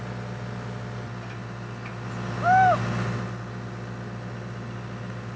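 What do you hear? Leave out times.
Hitachi Zaxis excavator's diesel engine idling steadily.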